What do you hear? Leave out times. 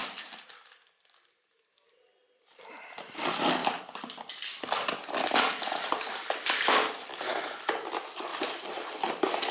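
Plastic courier bag and packing tape crinkling and tearing as a cardboard shipping box is pulled open by hand.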